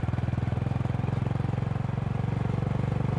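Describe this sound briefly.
Honda GB350's air-cooled single-cylinder engine.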